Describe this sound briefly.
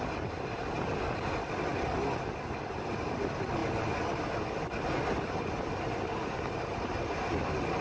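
Steady engine and road noise of a moving truck, a dense, unbroken rumble.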